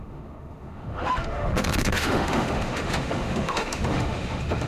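Vehicle crash heard from inside the cab. Steady road noise swells about a second in. Just under two seconds in, a loud jumble of crashing impacts, crunching and rattling breaks out and keeps going, with many sharp knocks.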